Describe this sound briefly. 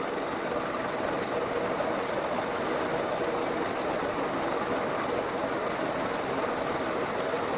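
Metal lathe running with a cutting tool working into a spinning metal workpiece: a steady, dense cutting noise over the machine's running hum.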